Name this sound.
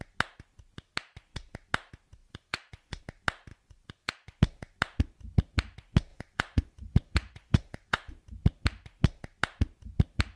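clicks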